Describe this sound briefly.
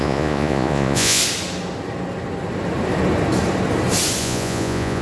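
CC 206 (GE C20EMP) diesel-electric locomotive moving slowly while shunting.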